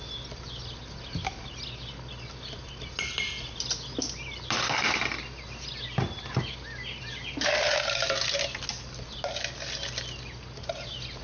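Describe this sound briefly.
Chunks of potato, carrot and celery being dropped and tipped into a stainless-steel Instant Pot inner pot, clattering against the metal, with the clink of a bowl and utensils set down on the counter.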